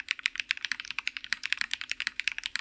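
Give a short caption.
Typing test on a QK80 mechanical keyboard fitted with OWLabs London Fog switches, OWLabs stabilisers, an aluminium plate, plate foam with a PE sheet, and GMK Dandy keycaps: fast, continuous keystrokes.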